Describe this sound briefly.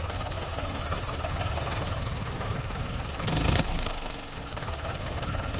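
John Deere 5105 tractor's three-cylinder diesel engine idling steadily.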